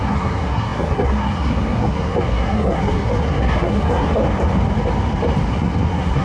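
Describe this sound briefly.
Hankyu 9000-series electric train with a Toshiba IGBT inverter running at a steady speed, heard inside the car: a loud, even rumble of wheels on rail with occasional clacks.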